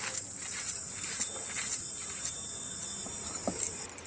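A steady high-pitched insect drone that cuts off suddenly about three and a half seconds in. Under it are a few soft knocks as the grinding stone crushes chopped onion on the stone slab.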